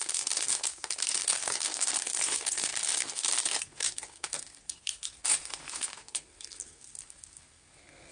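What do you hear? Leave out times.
Clear plastic packaging sleeve crinkling as it is handled and pulled open.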